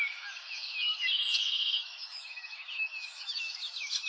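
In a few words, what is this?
birds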